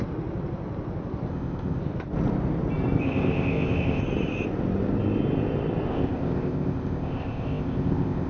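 Motorcycle engine running at low speed, with wind and road noise, as the bike rolls through traffic; a short click comes about one and a half seconds in. A high shrill tone sounds three times, the first burst the longest, between about two and a half and seven seconds in.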